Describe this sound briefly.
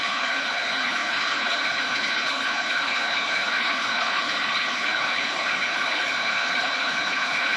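Electric heat gun running steadily, its fan giving a steady multi-tone whine over a rush of hot air, shrinking heat-shrink tubing over a soldered wire splice.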